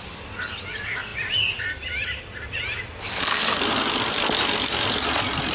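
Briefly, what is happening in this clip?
Small birds chirping and twittering.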